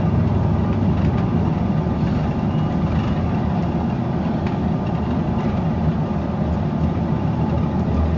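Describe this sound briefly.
Rear-mounted Cummins Westport ISL-G natural-gas straight-six of a 2016 New Flyer XN40 city bus idling steadily at an even, low pitch.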